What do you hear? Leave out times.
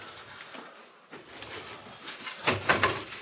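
Irregular knocks and clunks of hands and a tool working at a radiator pipe and valve over a plastic bucket.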